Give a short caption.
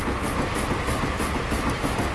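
Steam traction engine running under steam.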